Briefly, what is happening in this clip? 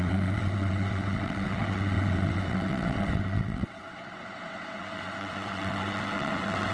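Kubota combine harvester's diesel engine running at a steady hum.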